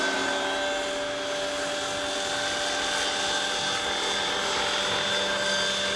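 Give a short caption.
Electric motor and rotors of a large model Eurocopter EC 120 RC helicopter in low, slow flight: a steady, even whine with a rotor hum that holds at one pitch throughout.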